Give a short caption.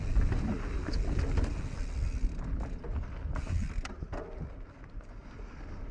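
Radon Swoop enduro mountain bike rolling down a dirt singletrack: tyre noise on the dirt with the bike rattling and knocking over bumps, under a steady low rumble.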